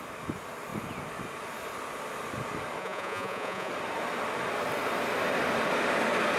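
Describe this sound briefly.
Passenger train hauled by an EU160 Griffin electric locomotive pulling in to stop alongside the platform.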